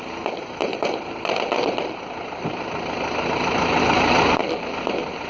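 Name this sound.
firecracker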